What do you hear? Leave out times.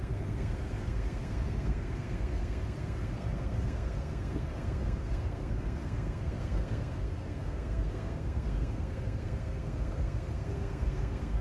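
Truck engine and road noise heard inside the cab while driving at steady speed: a continuous low rumble with a faint steady hum.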